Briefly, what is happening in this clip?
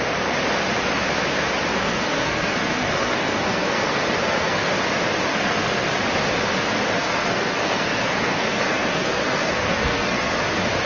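Waterfall sliding down a broad, sloping rock slab into a pool: a steady, even rushing of water with no change in level.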